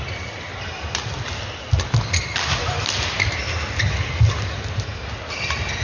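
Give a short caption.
Badminton rally: sharp cracks of rackets striking the shuttlecock at irregular intervals, with thuds of the players' footwork on the court.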